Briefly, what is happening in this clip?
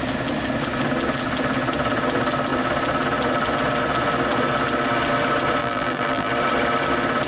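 Small metal lathe running with a steady whine from its drive while a drill chuck centre-drills a spinning zinc-aluminium flywheel casting.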